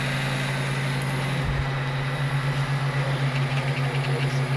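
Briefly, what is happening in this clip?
Cooling fans of a Geeetech Prusa I3 3D printer running with a steady low hum.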